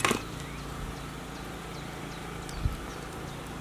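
A kitchen knife cutting through a lime onto a wooden cutting board: a quick cluster of knocks just after the start, then one soft thump near the end.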